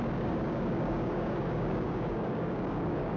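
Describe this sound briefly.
Atlas V 501 rocket's RD-180 first-stage engine firing during ascent: a steady, deep rumble of exhaust noise with no change in level.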